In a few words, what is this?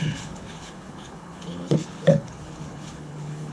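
PVC fittings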